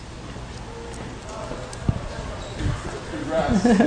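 Footsteps on a hard studio floor: a sharp low thud about two seconds in and a few softer thuds after it, over quiet room tone. Faint voices rise near the end.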